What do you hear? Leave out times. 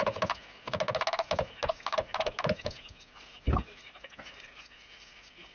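A quick, uneven run of small clicks and rattles.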